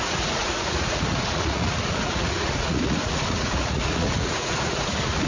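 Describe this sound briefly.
Steady churning of water from a pond aerator boiling up at the surface, with wind rumbling on the microphone.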